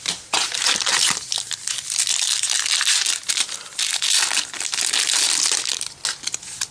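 Foil wrapper of a 2010 Topps football card pack being torn open and crinkled for about five seconds. A few sharp card flicks come before and after.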